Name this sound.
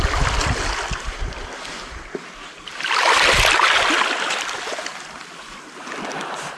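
water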